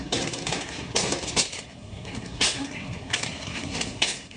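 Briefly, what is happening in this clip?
A string of irregular sharp clinks and knocks from shopping being carried and handled.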